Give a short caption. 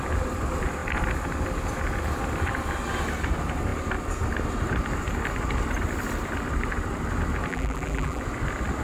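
Scooter engine running under way.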